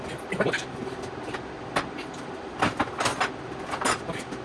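Scattered sharp metal knocks and clunks as a Triumph TR4's cast-iron cylinder head is worked free of its studs, lifted off the block and set down on a steel workbench.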